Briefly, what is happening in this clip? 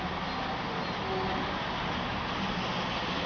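Steam locomotive 60163 Tornado, an A1 Pacific, approaching from a distance with a train, growing steadily louder throughout.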